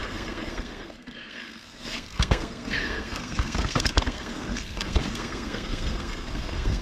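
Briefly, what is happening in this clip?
Mountain bike rolling fast down a dirt singletrack: a steady rush of tyre and air noise.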